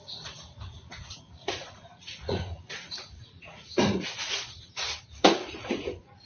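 Sparse light knocks and clicks of small tools and parts being picked up and set down on a wooden workbench, a few seconds apart, over a faint steady high-pitched whine.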